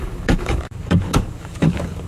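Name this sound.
digging tool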